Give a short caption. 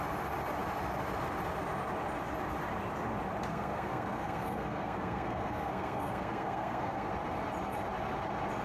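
MTR M-Train electric multiple unit running along the track, heard from inside the passenger car: a steady, unbroken rumble of wheels on rail with a constant hum.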